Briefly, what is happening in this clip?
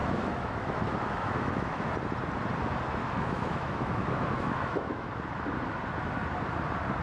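Steady engine rumble with a faint, slowly wavering hum.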